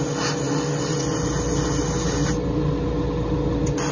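Airbrush spraying a final coat of lacquer paint: a steady hiss of air that cuts off about two and a half seconds in. A steady low hum runs underneath.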